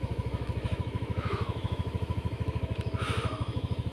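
Motorcycle engine idling with a steady, rapid low putter. Two brief whooshes fall in pitch, about one and a half and three seconds in.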